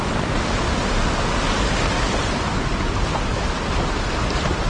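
Shallow mountain stream rushing over rocks and boulders: a steady, even rush of water.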